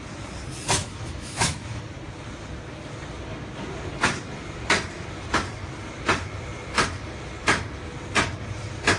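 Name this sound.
hammer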